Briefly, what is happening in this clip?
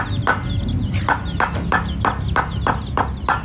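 Kitchen knife mincing grilled fish flesh on a wooden chopping board.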